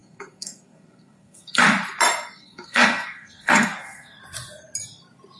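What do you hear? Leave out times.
Kitchen knife slicing through button mushrooms and knocking on a wooden chopping board.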